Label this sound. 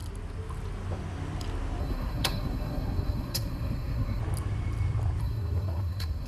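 cricket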